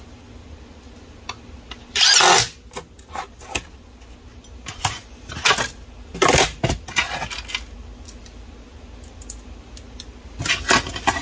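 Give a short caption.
Short bursts of a cordless drill/driver driving screws into a metal drawer slide, with the clicks and clatter of the ball-bearing slide being moved by hand.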